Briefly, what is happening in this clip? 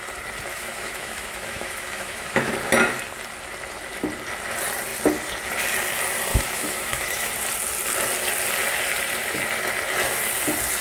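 Eggplant, onion and green pepper frying in oil in a stainless steel saucepan, with a steady sizzle. Scattered knocks and scrapes come from a spatula stirring against the pot.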